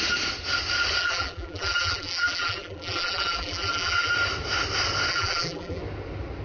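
The air whistle of a CFR class 060-DA (LDE2100) diesel-electric locomotive sounding shrilly in a run of blasts with three short breaks, stopping about five and a half seconds in, over the low rumble of the train.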